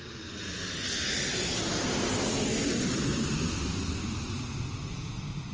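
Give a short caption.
Jet airliner flying overhead.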